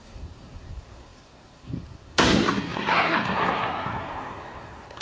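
A single shot from a 1918 Gewehr 98 Mauser rifle in 8x57mm, about two and a half seconds in, its sharp report followed by an echo that fades over the next couple of seconds.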